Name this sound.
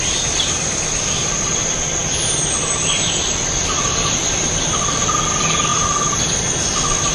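insects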